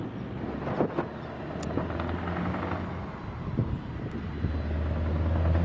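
Scania 164G 580's V8 engine and exhaust running at low speed as the truck approaches, a low drone that grows louder near the end. A few short sharp clicks come through in the first four seconds.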